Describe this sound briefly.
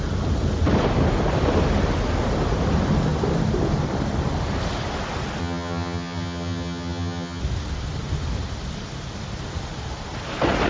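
Low rumbling with a steady rushing hiss, like a thunderstorm in the rain.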